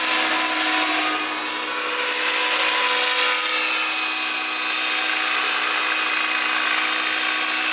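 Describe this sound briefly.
Radio-controlled scale Bell LongRanger helicopter built on T-Rex 600 mechanics in flight: a steady high whine of motor and rotors with several held tones.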